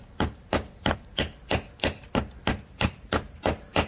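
Club hammer knocking steadily at a crusted, corroded lump lying on a stone paving slab, chipping the corrosion off a buried shell fuse. The knocks come at about three a second, each short and sharp.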